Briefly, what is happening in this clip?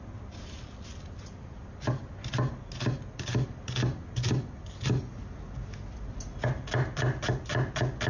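Kitchen knife slicing an onion on a cutting board.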